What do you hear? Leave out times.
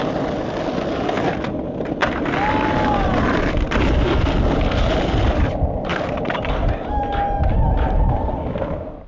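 Skateboard wheels rolling on rough asphalt, a steady grinding rumble, broken by several sharp clacks of the board hitting the ground.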